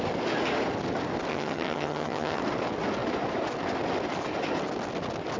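An oncoming diesel locomotive and its passenger carriages pass close by at speed on the next track, making a loud, steady rush and rumble, with wind buffeting the microphone. A few sharp clicks of wheels over rail joints come through, mostly near the end.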